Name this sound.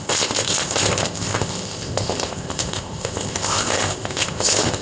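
card binder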